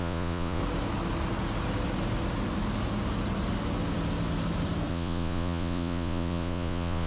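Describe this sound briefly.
Heavy diesel farm machinery running steadily.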